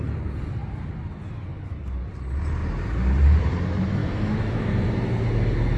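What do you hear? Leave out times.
Street traffic.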